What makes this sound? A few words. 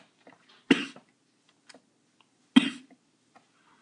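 cough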